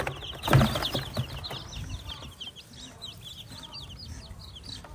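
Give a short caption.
Newly hatched chicks peeping continuously in quick high chirps while a broody hen clucks low beneath them.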